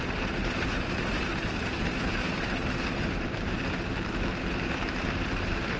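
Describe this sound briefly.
Steady road noise inside a car driving at highway speed through heavy rain: tyres hissing on the wet pavement, rain and wind against the car, and a low engine hum.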